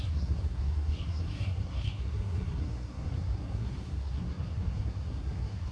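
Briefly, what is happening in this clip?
Low, steady rumble of heavy diesel machinery running.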